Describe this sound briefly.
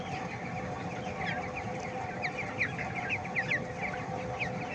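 A large flock of three-week-old broiler chickens peeping and chirping without pause, many short high calls overlapping, over a steady hum.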